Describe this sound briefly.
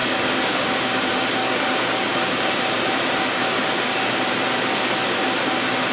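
Steady hum of powered-up machinery, a constant drone with a couple of low tones held throughout.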